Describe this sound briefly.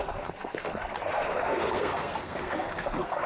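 Water sloshing and splashing in a shallow creek.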